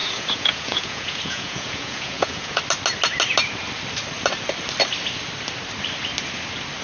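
A quick run of sharp clicks and taps, about eight in just over a second, then a few single clicks, from small objects being handled and tapped together over a cup. Faint bird chirps sound in the background.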